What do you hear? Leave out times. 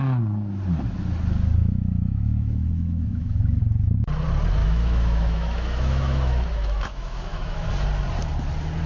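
Off-road vehicle engines on big tractor tyres revving hard through deep mud.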